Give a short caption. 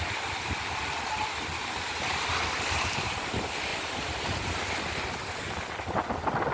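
Sea surf washing and breaking against the boulders of a rock seawall, a steady rushing wash, with wind buffeting the microphone.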